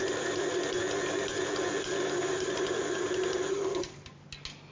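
Electric stand mixer running steadily with a dough hook kneading bread dough, a steady motor hum with a higher whine, switched off about four seconds in. A few sharp clicks follow as the mixer head is tilted up.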